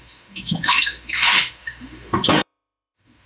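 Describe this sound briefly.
A carrot being rubbed and swished by hand in a plastic basin of water, with splashes and sloshes in bursts. After a brief gap, a cleaver cuts into a cabbage head with a few short, crisp crunches.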